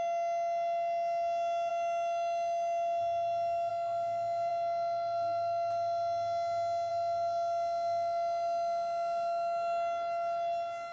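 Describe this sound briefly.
A warning siren sounding one steady tone, held at the same pitch throughout without rising or falling.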